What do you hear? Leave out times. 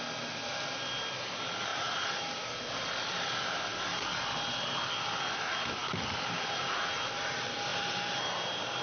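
Greenote GSC50 cordless stick vacuum in handheld mode with a crevice nozzle, its motor running steadily with a whine while it is worked over carpet.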